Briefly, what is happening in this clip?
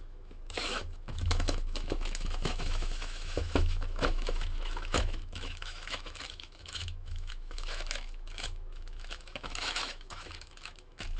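A 2018 Topps Tribute baseball hobby box being torn open and its wrapped card packs pulled out. The wrappers crinkle and rustle irregularly, with handling knocks against the box and table.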